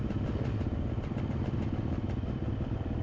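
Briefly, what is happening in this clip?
Dirt bike engine idling steadily.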